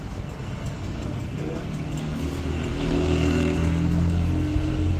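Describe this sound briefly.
Street traffic: vehicles passing on a city street.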